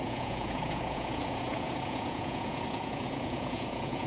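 Engine of the truck hauling a manufactured home section, running steadily; it cuts in abruptly just after the start.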